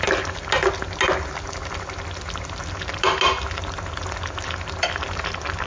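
A cooking utensil stirring a vegetable stew in a dark pot, knocking and scraping against the pot about seven times, loudest twice in quick succession about three seconds in. A faint steady hiss runs beneath.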